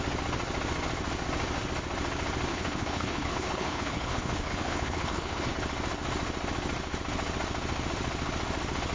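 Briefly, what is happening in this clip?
Engine-driven log band saw running steadily while cutting a trembesi (rain tree) log: a fast, even engine beat under a high hiss from the blade and wheels.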